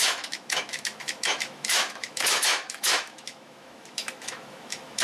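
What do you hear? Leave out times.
Cordless 12V ratchet wrench's head clicking on a bolt in irregular single clicks and short rattling bursts as its trigger is pulsed. It stalls against the bolt, unable to reach 30 ft-lb.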